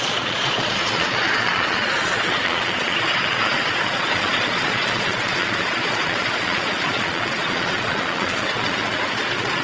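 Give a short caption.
Heavy rain pouring steadily onto the road and the roof overhead.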